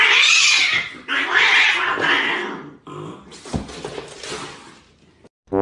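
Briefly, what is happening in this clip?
A white cat and a hairless Sphynx cat fighting.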